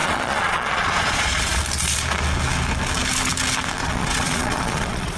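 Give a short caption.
Multiplaz 3500 plasma welding torch running steadily with a constant hiss and crackle, welding a mild-steel gusset onto a cast iron band saw arm with filler wire.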